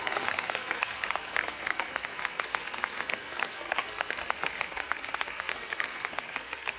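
Large audience applauding in a standing ovation: dense, steady clapping from many hands.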